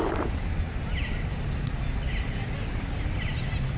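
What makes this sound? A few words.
bird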